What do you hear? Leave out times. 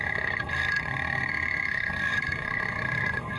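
African clawed frog (Xenopus) calling.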